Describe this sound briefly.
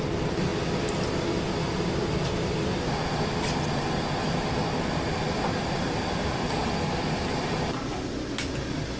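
Noodle-shop kitchen noise: a constant hum and hiss of machinery.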